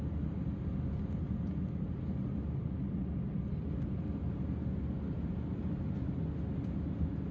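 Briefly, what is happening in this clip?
Steady cabin noise inside an Airbus A319 climbing after takeoff: an even, deep engine and airflow roar with a faint steady hum, and a few faint clicks.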